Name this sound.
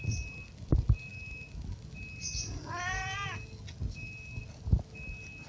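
kitten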